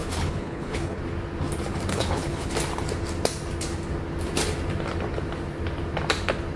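A steady low hum with scattered small clicks and crackles over it.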